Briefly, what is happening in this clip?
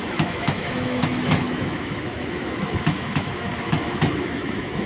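Northern Ireland Railways diesel multiple unit passing close by, its wheels clicking over the rail joints in a steady run of clacks over the train's running noise.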